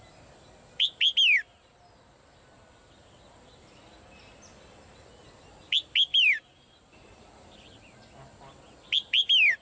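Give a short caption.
Female red-whiskered bulbul calling: short, clear whistled notes that sweep downward, given in quick pairs or threes.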